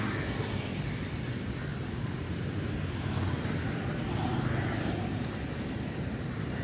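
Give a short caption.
Busy road traffic: motorcycle and scooter engines running and passing close by over a steady hum of other vehicles.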